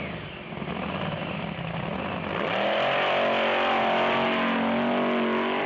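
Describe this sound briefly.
Lifted hill-climb truck engine revving again and again, pitch rising and falling.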